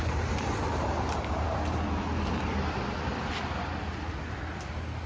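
Side-by-side UTV engine idling with a steady low hum, easing slightly quieter toward the end.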